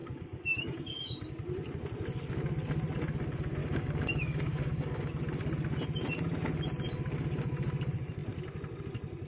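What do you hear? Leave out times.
Motorcycle engine running as it is ridden along a rough stone and dirt track, its note swelling and easing with the throttle. Scattered light clicks and rattles sound over it.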